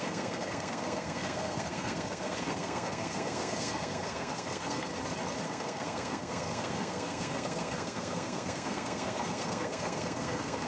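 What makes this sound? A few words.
steam roller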